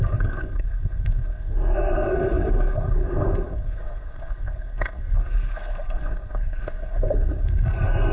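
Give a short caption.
Muffled underwater sound picked up by a submerged camera: a steady low rumble of moving water.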